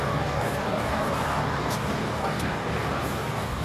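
Two helicopters flying overhead, their rotors giving a steady low, pulsing beat.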